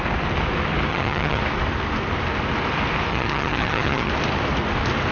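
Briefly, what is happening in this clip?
Steady rain falling, with a low rumble underneath and now and then a sharper single drop ticking.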